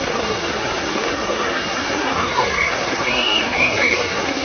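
Shallow river water rushing steadily over rocks, with a few faint high cries about halfway through.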